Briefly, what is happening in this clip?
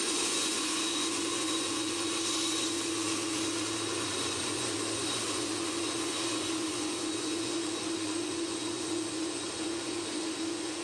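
Four jet engines of a Boeing 747-400 freighter running at low taxi power as it taxis and turns away.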